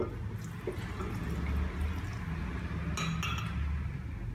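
Water poured steadily from a glass mug into a blender jar of falsa berries and sugar.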